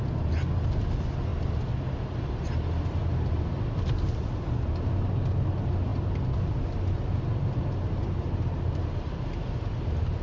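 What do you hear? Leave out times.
A car driving along, heard from inside the cabin: a steady low rumble of engine and road noise, with a few faint clicks.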